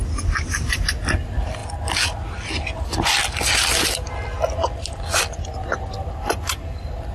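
Scattered short clicks and rustles, with a longer rustling burst about three seconds in, over a steady low rumble.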